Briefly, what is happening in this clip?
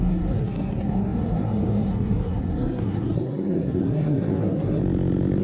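Chainsaw running steadily at high revs, its pitch wavering slightly now and then.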